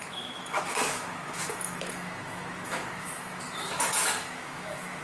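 Metal kitchen utensils and steel dishes clinking and clattering off-camera, four or five separate knocks about a second apart, over a low steady hum.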